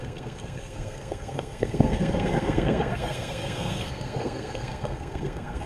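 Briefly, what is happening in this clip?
Scuba diver breathing through a regulator underwater.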